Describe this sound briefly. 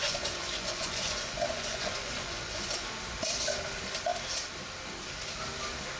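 Steady running hum of a NuWave Bravo XL convection toaster oven's fan.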